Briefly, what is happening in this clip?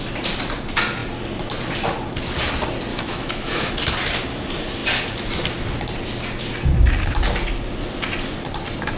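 Irregular clicking of a computer keyboard and mouse over a low steady hum.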